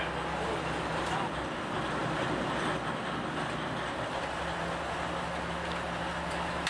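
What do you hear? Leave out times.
Steady drone of a commercial gillnet fishing boat's engine, heard from its enclosed work deck.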